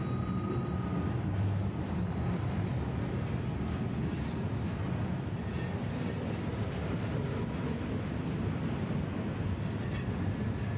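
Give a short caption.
Loaded freight cars rolling past, with a steady, loud rumble and clatter of steel wheels on rail.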